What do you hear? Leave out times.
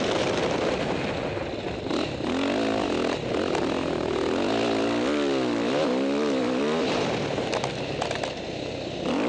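KTM 450 SX-F four-stroke single-cylinder motocross engine heard up close from the bike, its pitch rising and falling over and over as the throttle is worked hard.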